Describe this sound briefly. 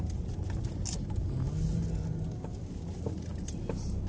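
Car engine and tyre rumble from inside the cabin as the car drives slowly over cobblestones, with scattered light clicks and rattles.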